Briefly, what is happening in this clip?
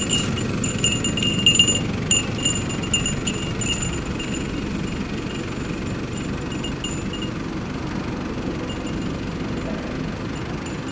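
Toyota Hiace van's engine and tyres rumbling low as it rolls slowly across grass.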